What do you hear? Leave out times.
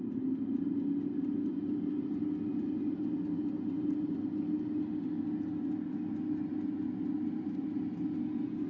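Goodmans MO Health air fryer switched on: after a few clicks.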